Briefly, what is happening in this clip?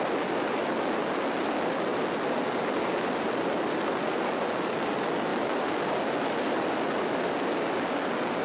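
Steady noise of an aircraft in flight heard at its open jump door: engine drone mixed with the rush of the airstream, with no separate knocks or voices standing out.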